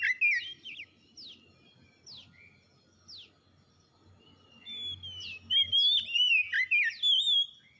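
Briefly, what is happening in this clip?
Oriental magpie-robin (kacer) singing: about five short bursts of rapid notes that sweep up and down in pitch.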